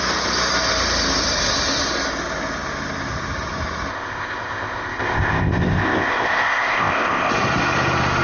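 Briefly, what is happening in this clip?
Engine of a Wood-Mizer LT40 Wide sawmill running steadily at the saw head.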